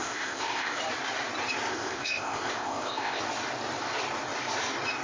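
Steady outdoor background noise with a few short metallic clinks, one about one and a half seconds in and more near the end.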